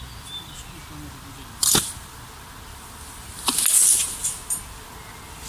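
Two sharp metallic clicks about two seconds apart, the second followed by a brief scraping rattle, as a buried anti-tank mine is jerked out of its hole by a hook and cord.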